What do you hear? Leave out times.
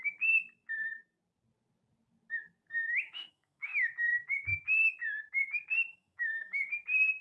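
Cockatiel whistling a tune.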